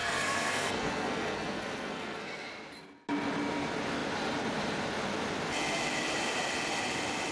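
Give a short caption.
Steady industrial machinery noise from a hydraulic railway-wheelset press and its workshop surroundings, carrying several steady hum tones that shift in pitch a few times.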